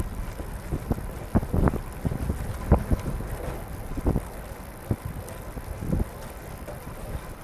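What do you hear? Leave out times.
Wind buffeting the microphone and tyre noise from a recumbent racing trike rolling on a wet paved path, with irregular short thumps scattered throughout.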